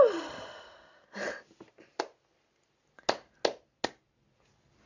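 A woman's loud voiced sigh that rises briefly then falls in pitch and trails off, followed by a short breath and four sharp taps.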